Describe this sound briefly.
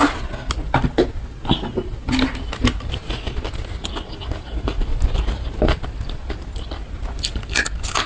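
A person eating close to the microphone: biting, chewing and crunching food.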